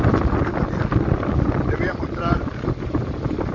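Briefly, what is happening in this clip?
Strong wind buffeting the microphone in an uneven low rumble, with people's voices in the background.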